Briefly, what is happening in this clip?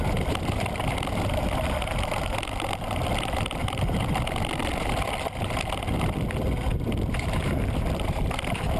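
Mountain bike descending a dirt and gravel trail: tyres crunching over loose stones, the bike rattling over bumps with many small knocks, and wind rushing over the action-camera microphone.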